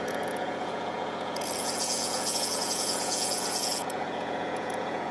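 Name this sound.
boat engine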